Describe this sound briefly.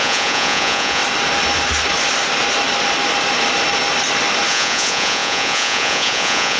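Saab 2000's two Allison AE 2100 turboprop engines and propellers running with a steady rushing noise and a held whine as the airliner touches down and rolls out along the runway.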